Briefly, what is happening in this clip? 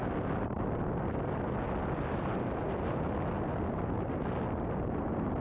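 Wind buffeting a GoPro's microphone, a steady rumble from the airflow of a paraglider in flight.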